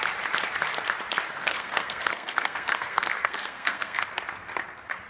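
Audience applauding, with sharp claps from someone close by; the applause dies away near the end.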